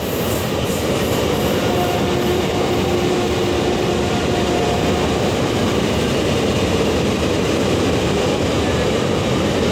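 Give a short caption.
Indian Railways WAG7 electric freight locomotive passing at speed, its horn sounding in several long blasts, the later ones fainter as it moves away. Under and after the horn comes the steady running noise and clatter of the container wagons' wheels on the rails.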